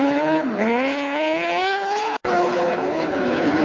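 Off-road race car engines at high revs, the pitch climbing and falling as the throttle is worked and gears are changed. The sound cuts out completely for an instant a little past halfway.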